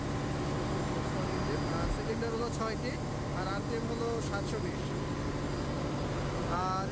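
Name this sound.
marine diesel engine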